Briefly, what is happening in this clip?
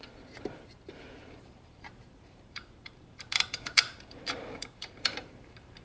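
Scattered clicks and knocks of a hard plastic engine-bay module and its connector being handled and seated by hand.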